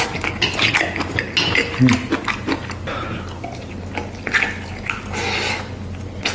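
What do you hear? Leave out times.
Close-up eating of braised noodles: wet chewing and chopsticks clicking against a ceramic bowl.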